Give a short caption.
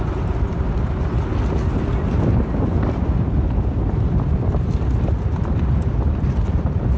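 Steady wind buffeting the microphone as it is held out of a moving car's window, with the car's running rumble underneath.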